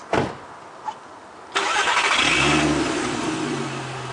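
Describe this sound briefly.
A 2003 Volkswagen GTI's 24-valve VR6 engine heard at its stock twin-tip exhaust. After a couple of sharp clicks.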